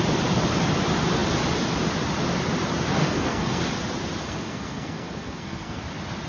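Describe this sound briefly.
Heavy ocean surf breaking and foaming over rocks.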